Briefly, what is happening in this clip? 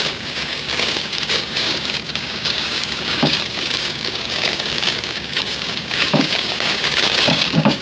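Kraft honeycomb wrapping paper crinkling and rustling as hands pull it open and unwind it. A few soft thumps come from the handling.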